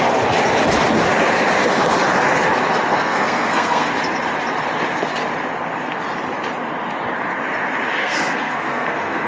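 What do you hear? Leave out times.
Street traffic.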